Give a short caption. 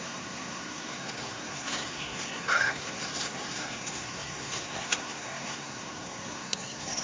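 Wood fire crackling under a pan of water, with scattered clicks and a few short chirps.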